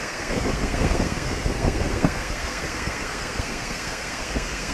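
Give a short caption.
Athirappilly Falls' heavy cascade making a steady rushing roar, with gusts of wind buffeting the microphone several times.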